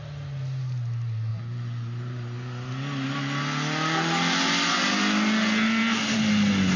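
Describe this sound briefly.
Citroen Saxo rally car's engine revving hard at full throttle. Its pitch climbs and drops again and again with gear changes and lifts for corners as it passes.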